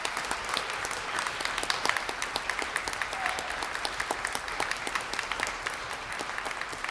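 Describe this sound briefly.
Concert audience applauding.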